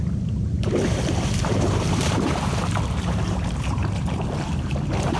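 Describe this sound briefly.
Shallow lake water splashing and sloshing irregularly as a dog and a person wade through it, with wind rumbling on the microphone.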